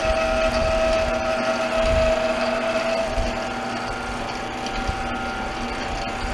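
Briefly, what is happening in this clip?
Metal lathe running while its cutting tool turns a brake rotor hub: a steady machine whine of several held tones.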